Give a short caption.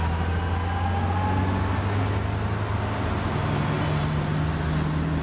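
Road traffic.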